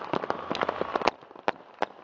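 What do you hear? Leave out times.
Fireworks and firecrackers going off all around in a dense, continuous crackle of bangs.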